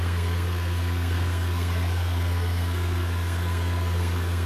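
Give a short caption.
Four-sided wood planer (moulder) running.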